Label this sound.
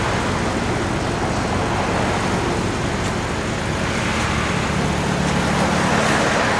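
vehicle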